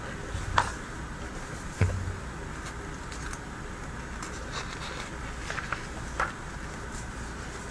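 Pages of a thick glossy paper catalog being handled and turned, giving a few short crisp rustles and taps over a steady background hiss.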